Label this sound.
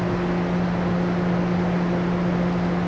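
ferry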